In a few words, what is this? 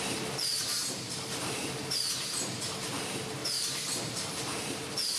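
packing machine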